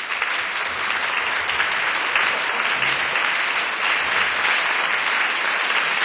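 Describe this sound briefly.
Concert hall audience applauding.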